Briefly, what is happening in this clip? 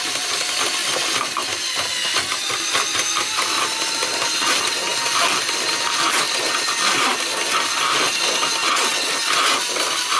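A Ryobi drain snake's 1/4-inch cable is fed by hand into a PVC condensate drain line, with scattered clicks and scraping.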